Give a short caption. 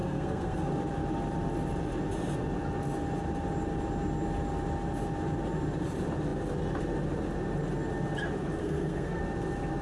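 Interior running noise of a Singapore MRT East-West Line train car: a steady rumble with a constant electric whine.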